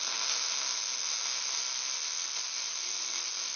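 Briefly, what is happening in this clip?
Wire-feed welder arc hissing steadily as it welds strips onto a steel water heater tank. It goes in several runs.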